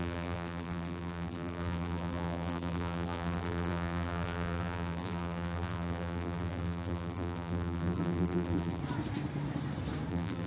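Street traffic: vehicle engines running past in a steady rumble, with one vehicle louder about seven and a half to eight and a half seconds in.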